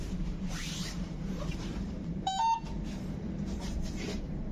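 Lift button-panel beep as a floor button is pressed: a short two-note beep stepping up in pitch about two seconds in, the loudest sound here. Underneath runs a steady low hum with some rustle from handling.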